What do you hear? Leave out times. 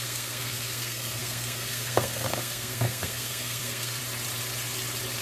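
Beef cubes and bell peppers sizzling in sauce in a frying pan, a steady hiss with a low hum underneath.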